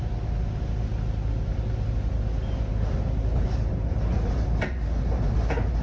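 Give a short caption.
Volvo B7TL double-decker bus on the move: a steady low engine drone with a faint whining tone that shifts in pitch, and a few sharp knocks and rattles.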